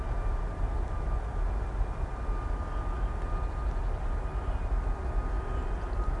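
Four-engined Airbus A340's jet engines at take-off power during its take-off roll: a steady low rumble with a faint high whine running through it.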